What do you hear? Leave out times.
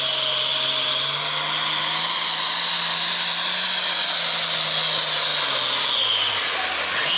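Turbocharged diesel engine of an International pulling tractor at full power hauling the weight sled, with a high turbo whine over the engine note.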